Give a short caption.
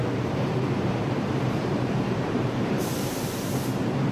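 New York City subway 5 train of R142-type cars standing in the station with its doors open, its equipment humming steadily.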